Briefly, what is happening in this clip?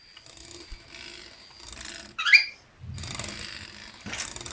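LEGO WeDo 2.0 motor and plastic gear train running as the inchworm robot crawls, a whirring, rattling mechanism sound.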